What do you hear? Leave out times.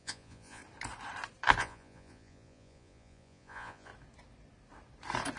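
Craft scalpel cutting through paper on a cutting mat: a few short, faint scratches and clicks spread out, with gaps of quiet between them.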